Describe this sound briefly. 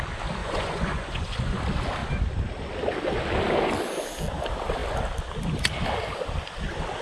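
Wind buffeting the microphone with a heavy low rumble, over small waves lapping and washing on the shoreline.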